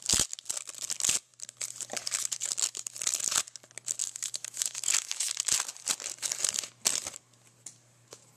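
Wrapper of a 2005 Topps Finest football card pack being torn open and crinkled in the hands: a dense run of crackling that stops about seven seconds in.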